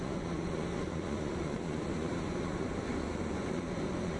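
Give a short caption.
Single-engine light aircraft's piston engine and propeller running steadily at takeoff power through the takeoff roll and climb-out, heard inside the cockpit as a loud, even drone.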